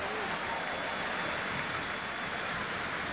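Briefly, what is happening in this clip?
Crowd noise from a large football stadium: a steady wash of many voices in the stands.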